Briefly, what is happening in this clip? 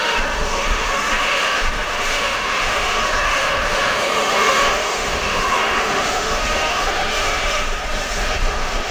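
Fixed-wing aircraft engines running loud and steady, with tones that waver slowly up and down.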